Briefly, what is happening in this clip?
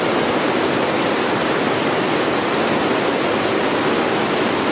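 A river running high after heavy rains, rushing water making a loud, even noise.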